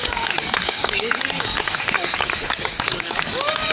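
Roadside spectators clapping rapidly and unevenly as runners pass, with scattered wordless cheering voices mixed in.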